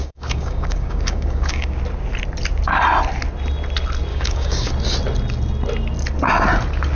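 Close-miked eating: wet chewing and mouth smacks, with the squelch of a hand mixing chicken curry and rice. Two louder wet smacks come about two and a half and six and a half seconds in.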